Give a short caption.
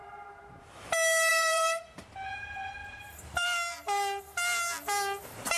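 A quick succession of train horn blasts at different pitches, about a dozen, many cut off abruptly.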